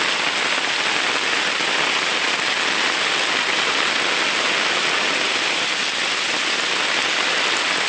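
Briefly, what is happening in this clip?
Heavy monsoon rain pouring onto floodwater, leaves and wet ground.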